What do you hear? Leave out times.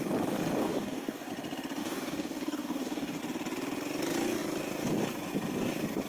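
KTM 350 EXC-F dirt bike's single-cylinder four-stroke engine running while riding a rough dirt trail.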